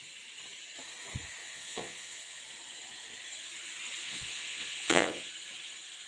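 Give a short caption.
Thin potato slices sizzling in hot oil in a wok, a steady frying hiss. A few sharp clinks and knocks of dishware or utensils against the pan.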